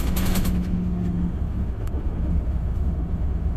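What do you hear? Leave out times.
Steady low rumble of a motor vehicle running, with a few faint clicks.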